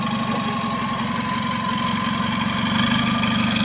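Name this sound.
off-road vehicle engine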